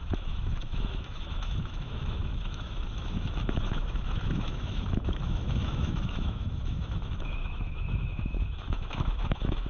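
Enduro mountain bike descending a dirt forest trail at speed: tyres rumbling over dirt and roots while the bike rattles and knocks over the bumps, with wind buffeting the microphone. A short thin high squeal rises out of it about seven and a half seconds in.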